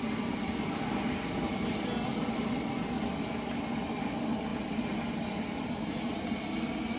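Chapli kababs sizzling steadily in a wide pan of deep-frying oil, under a loud, steady low rumble.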